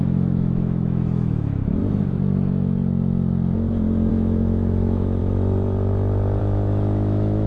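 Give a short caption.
Keeway Superlight 125cc motorcycle engine under way.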